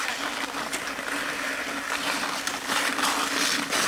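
Ice hockey skates scraping and carving on outdoor pond ice, with many sharp clacks of hockey sticks hitting each other and the puck as players scrum for it. A steady low hum runs underneath.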